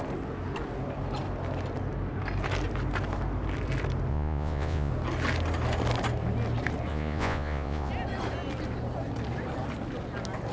Südstadt, Bonn, Deutschland - Spring evening at Bonn
Churchbells ringing, a helicopter flying above, people are sitting on the lawn in front of the University of Bonn, chatting, drinking their first spring beer, playing guitar, wearing t-shirts. I walk towards the Biergarten packed with people who ssem to have switched immedeately from winter to spring/summer mood.
Bonn, Germany, 22 March 2012